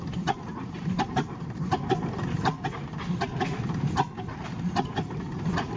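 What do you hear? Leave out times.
Large old Samson vertical single-cylinder stationary gas engine running, a rapid, even clicking over a steady low hum.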